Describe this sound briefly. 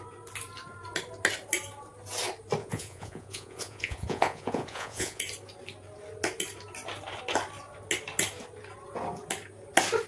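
Forks clinking and scraping on plates as two people eat noodles, in irregular light taps.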